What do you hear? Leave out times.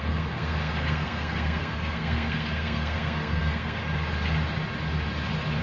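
BNSF coal train's cars rolling steadily through a grade crossing: a continuous low rumble of steel wheels on rail. A steady ringing tone from the crossing signal's warning bell sits over it.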